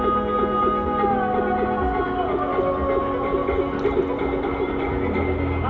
Nalepastr, area of the former national GDR broadcast, river Spree, sonic impact of a rave going on all day half a kilometer away
Deutschland, European Union, 22 June